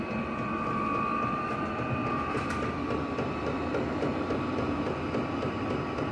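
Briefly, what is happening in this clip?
Chinese diesel air heater running on its number 6 setting: a steady whir from its blower with a thin, even whine over it.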